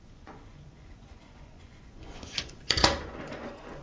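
Wooden colored pencils being handled: faint at first, then from about two seconds in a short clatter as they knock together, with one sharp click near three seconds.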